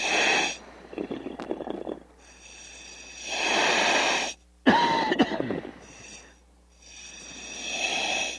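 A diver breathing through his breathing gear, heard over the dive radio: about four drawn-in breaths, each a second-long hiss, with rougher, crackly exhales between them. A short falling squeal sounds about halfway through.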